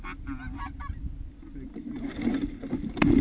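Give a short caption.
Canada goose honking: repeated short honks and clucks.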